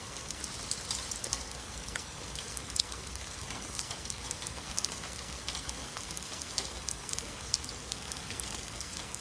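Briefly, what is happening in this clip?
Steady rain falling on wet stone paving: a constant hiss of drops with scattered sharper splashes of single drops landing in a thin layer of standing water.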